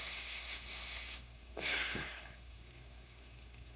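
Aerosol hairspray sprayed in one continuous hiss of about a second and a half to set the bangs in place. A shorter, fainter breathy hiss follows about two seconds in.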